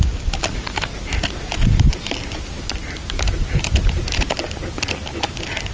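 German Shepherd gnawing on a hard chew bone, irregular crunching and clicking of teeth on the bone, with a few dull low thumps mixed in.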